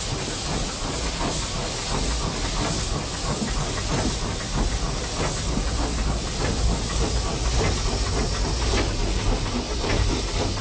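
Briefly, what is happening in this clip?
Steam tank locomotive starting away, heard from the cab: a steady hiss of steam from the open cylinder drain cocks.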